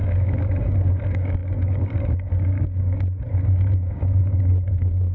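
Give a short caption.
Steady, loud low rumble of wind and road vibration picked up by a seat-post-mounted GoPro Hero 2 as the bicycle rolls along paved trail, with faint small knocks from bumps in the surface.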